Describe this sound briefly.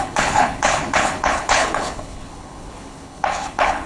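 Chalk writing on a blackboard.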